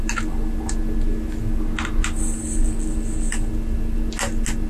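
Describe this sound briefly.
Sharp plastic clicks and snaps, a dozen or so at uneven intervals, as a laptop keyboard's heat-staked plastic rivets are melted with a soldering iron and prised free with a plastic spudger, with a few short hisses in between over a faint steady hum.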